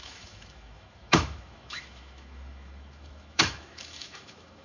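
A hand-swung blade chopping into a coconut palm trunk: two sharp, separate strikes about two seconds apart.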